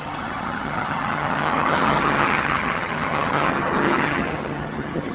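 A pickup truck driving past on the road: its engine and tyre noise swells over about two seconds, stays loud, then fades away near the end.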